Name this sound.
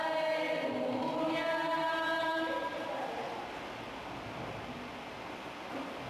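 choir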